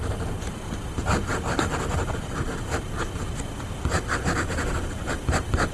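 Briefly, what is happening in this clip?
Uni-pin fine-liner ink pen scratching on paper in bursts of quick, short hatching strokes, with pauses between the bursts.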